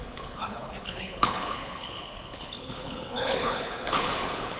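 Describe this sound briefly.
Badminton rally.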